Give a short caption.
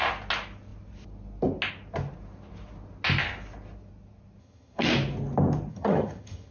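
Snooker balls on a small home snooker table: a string of about fifteen sharp clacks and knocks, some in quick pairs, from the cue tip striking the cue ball, balls colliding, and balls hitting the cushions.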